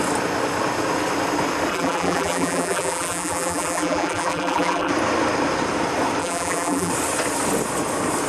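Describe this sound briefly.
Sport-fishing boat underway with lines out: a steady engine drone mixed with rushing water and wind noise.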